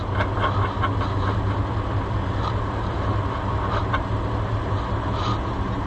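An engine running steadily at idle, a constant low hum, with a few light clicks and taps of work on the truck.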